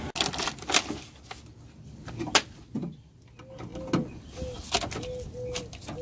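Sharp metallic clicks and knocks of a socket driver working bolts in a car's bare inner door panel. From about halfway through, a dove coos in the background, short even notes repeating about twice a second.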